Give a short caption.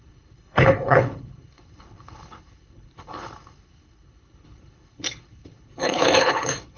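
Tableware handled on a stone countertop.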